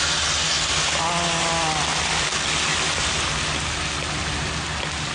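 Beaten eggs with vegetables poured onto a hot flat-top griddle, sizzling at once as they hit the metal. The sizzle is loudest at first and eases off gradually.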